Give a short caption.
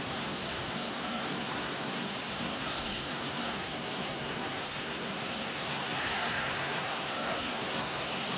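Steady rushing hiss of the 1873 SLM cogwheel steam locomotive No. 7, with its vertical boiler, working uphill toward the level crossing. It grows gradually louder as it approaches.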